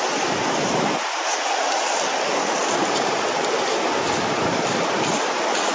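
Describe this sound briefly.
Shallow river flowing over a gravel bed: a steady rush of water.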